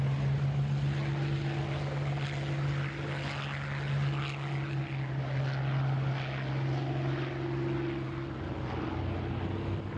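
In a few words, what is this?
aircraft engine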